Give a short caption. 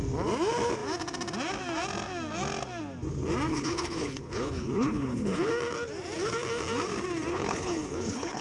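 A group of sport motorcycles riding off together at low speed, their engines revving up and down over and over in quick, overlapping throttle blips over a steady engine drone.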